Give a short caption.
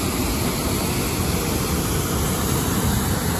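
Steady rushing noise of a waterfall and turbulent river water, heaviest in the low end.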